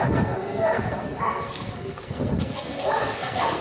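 Short, separate shouts and calls from people at a basketball court.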